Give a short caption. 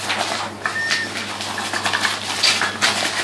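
Irregular scratching, tapping and rustling on the nylon skirt of a Cat's Meow cat toy as kittens paw at it and its wand moves underneath, over a steady low hum.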